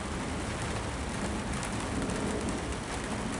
Shaw St, Toronto, ON, Canada - Summer rainstorm from back porch
Rainstorm (and cat) from covered back porch.